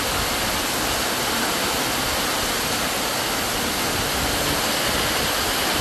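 Heavy rain pouring down steadily: a loud, even hiss of water with no let-up.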